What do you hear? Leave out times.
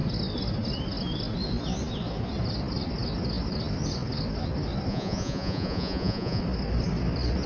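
Insects trilling steadily in a high, fast-pulsing chorus, with about four short chirps spread across it, over a steady low rumble.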